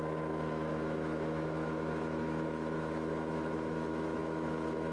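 Boat motor running steadily at a constant speed, an even hum that does not rise or fall.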